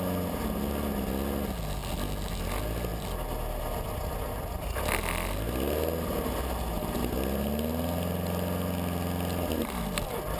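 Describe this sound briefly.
Dune buggy engine heard from on board, revving up and down over and over as it drives across sand dunes, its pitch rising and falling with the throttle.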